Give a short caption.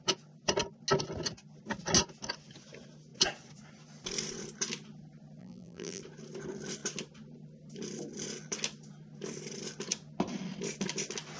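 Brass fitting on a corrugated stainless gas line being threaded back on by hand and tightened with a wrench: scattered light metal clicks and scrapes over a steady low hum.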